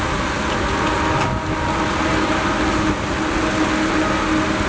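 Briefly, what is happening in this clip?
Steady low rumbling background noise with no distinct sound events standing out.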